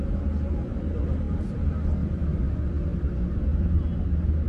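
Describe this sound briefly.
Road traffic running beside the walker.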